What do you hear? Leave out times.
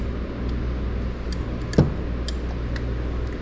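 Light clicks and ticks of small metal and plastic parts being handled and fitted by hand on a power antenna assembly.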